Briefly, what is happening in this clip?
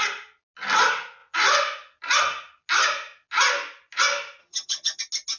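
Flat steel hand file rasping across a rusty cast-metal meat grinder part clamped in a vise.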